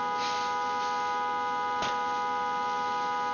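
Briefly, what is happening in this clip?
Fire engine engine and pump running at pressure to feed hose lines: a loud, steady whine of several held tones that does not rise or fall.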